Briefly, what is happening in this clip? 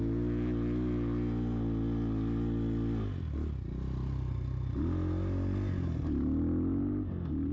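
Trailmaster TM33 dirt bike's 233cc single-cylinder four-stroke engine pulling hard up a steep grass hill.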